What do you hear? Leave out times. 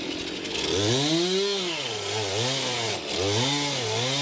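Chainsaw cutting lake ice.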